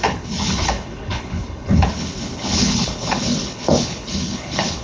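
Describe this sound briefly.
Metal kitchen tongs clicking and knocking against a stainless steel stockpot as cooked ramen noodles are lifted out of their water. About eight separate sharp clicks.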